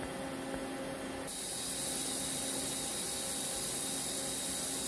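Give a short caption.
CNC vertical lathe cutting a high-tensile brass ring: steady cutting noise with brass chips spraying off the tool and a coolant jet, over a steady machine hum.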